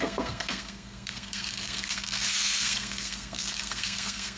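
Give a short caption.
Packaging wrap crinkling and rustling as a bag strap is pulled out and handled, in a few bursts.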